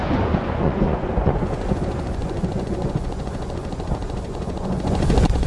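A loud, deep rumble with a hiss over it, strongest at the start, easing off through the middle and building again near the end.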